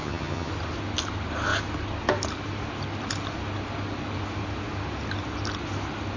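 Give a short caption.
Close-mouthed eating sounds of yellow noodles.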